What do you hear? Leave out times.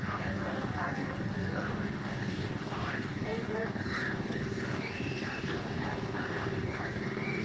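Busy street-market ambience: a continuous mix of vendors' and shoppers' voices with motorcycles and scooters running past.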